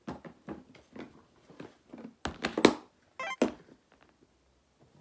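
A clear plastic storage box and a plastic stand mirror being set down and handled on a tabletop: a run of knocks and clatters, loudest in the middle, with a short rattle just after.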